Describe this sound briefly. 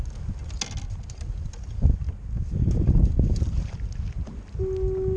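Wind buffeting the microphone and choppy water slapping against a kayak's hull, with scattered knocks and clicks from a landing net and fishing gear being handled.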